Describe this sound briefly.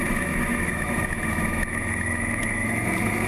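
Honda CRF1000L Africa Twin's parallel-twin engine running as the bike is ridden, its pitch rising and falling with the throttle, with occasional short knocks.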